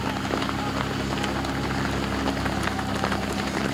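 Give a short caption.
Running footsteps of a pack of cross-country runners, many quick overlapping footfalls on a paved path, over a steady low hum.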